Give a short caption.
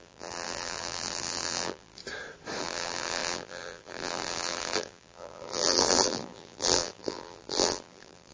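Close-up eating sounds of food taken with chopsticks from a pot.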